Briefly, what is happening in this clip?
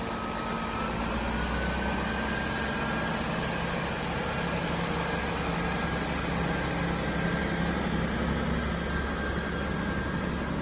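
Diesel passenger trains running through a station. First a diesel multiple unit approaches with a steady engine hum that grows louder.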